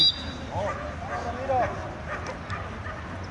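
German Shepherd dogs on leash yipping and whining, with a few high squeals in the first half-second and short rising-and-falling whines a second or two in.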